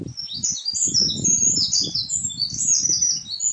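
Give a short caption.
A small songbird singing.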